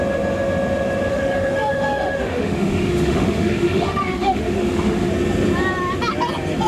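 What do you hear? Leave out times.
Steady machinery hum inside a tourist submarine's cabin.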